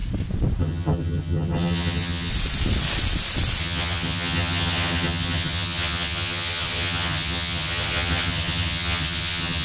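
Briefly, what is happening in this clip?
Compressed-air spray gun spraying thick headliner adhesive onto the headliner board.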